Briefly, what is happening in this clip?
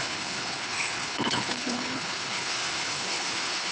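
Metal forks clicking against a wooden cutting board and plate while picking at grilled fish.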